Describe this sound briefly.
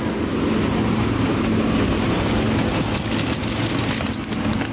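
Steady low hum of a large store's background noise, with scattered rustles and clicks from a plastic bag of frozen chicken tenders being handled close to the microphone.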